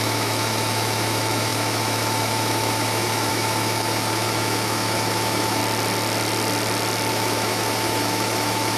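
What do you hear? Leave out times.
Home-movie film projector running: a steady mechanical whir with a constant low hum and a thin steady whine, unchanging throughout.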